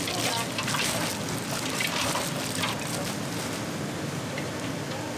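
Chicken feet sizzling on a wire grill over a coal briquette fire, with many scattered crackles.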